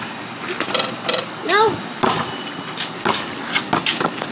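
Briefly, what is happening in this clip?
Basketball bouncing on a concrete driveway and striking the hoop, a series of sharp single smacks at irregular intervals rather than a steady dribble.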